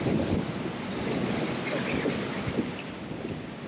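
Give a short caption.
Wind buffeting the microphone over a choppy canal, a steady rushing noise.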